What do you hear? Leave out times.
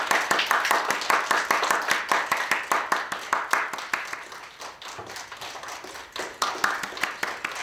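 A small audience applauding, with the separate claps easy to pick out.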